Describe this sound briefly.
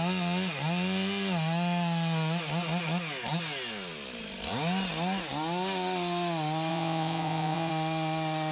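Chainsaw cutting cherry wood.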